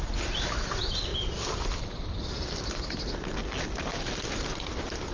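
Footsteps crunching over dry twigs and leaf litter, with scattered sharp snaps, while small birds chirp in the background.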